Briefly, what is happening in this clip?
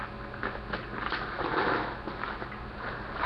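A person chewing a mouthful of coconut P Nutties candy, heard as faint, irregular small clicks and crunches.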